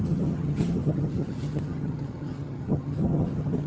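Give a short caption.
Low, uneven rumble of wind or handling noise on the recording phone's microphone as the camera is moved in close.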